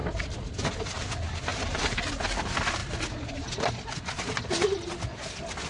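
Rustling and handling of woven sacks and paper carving patterns being set down on a wooden panel, with a sharp knock about three and a half seconds in.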